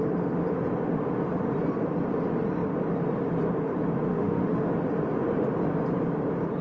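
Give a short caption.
Steady cabin noise of an Airbus A320-232 in flight, heard inside the cabin by the wing: the hum of its IAE V2500 turbofan engines mixed with the rush of air past the fuselage.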